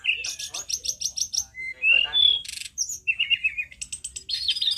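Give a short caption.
Hill blue flycatcher (tledekan gunung) singing loudly and continuously: a varied run of high whistled notes that slide up and down, broken by fast rattling trills.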